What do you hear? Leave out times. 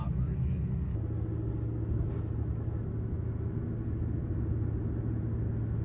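Engine and road drone heard inside the cabin of a moving Mitsubishi Lancer Evolution VI, with its turbocharged 4G63 four-cylinder.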